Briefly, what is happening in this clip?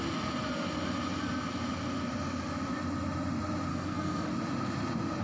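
Komatsu hydraulic excavator's diesel engine running steadily.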